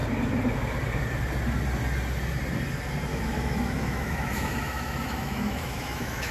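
BR Class 14 diesel-hydraulic locomotive D9520 running with a steady low engine rumble while standing coupled to a steam tank engine, with a couple of faint metallic ticks.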